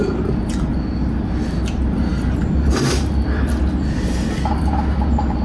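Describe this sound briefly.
People quietly chewing chicken momos, with scattered small mouth clicks and three short louder mouth noises over a low steady hum.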